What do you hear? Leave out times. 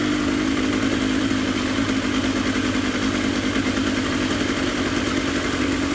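A vehicle engine running steadily at a moderate speed and easing up and down a little.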